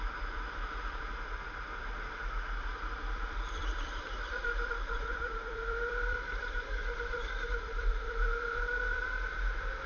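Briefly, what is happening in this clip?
Electric indoor go-kart's motor whining at speed, its pitch rising and falling as the driver accelerates and lifts, with a few short tyre squeals.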